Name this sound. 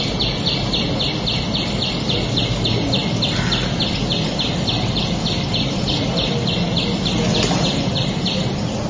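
animal call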